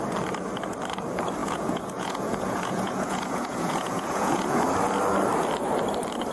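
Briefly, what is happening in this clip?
Light clicking and rattling from a body-worn police camera and its wearer's gear as the wearer walks, over a steady hiss.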